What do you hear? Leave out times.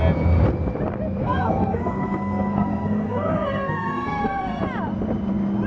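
Test Track ride vehicle running at speed on the high-speed loop.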